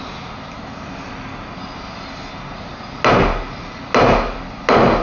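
Three hammer blows on a 3/32 in drill-rod punch, each a sharp metallic strike with a short ring, in the second half, driving at a pin in the cast-iron vise body that is stuck tight and does not budge.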